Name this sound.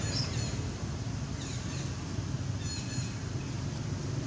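animal calls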